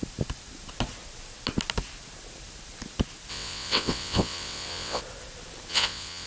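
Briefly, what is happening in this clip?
Computer mouse clicking.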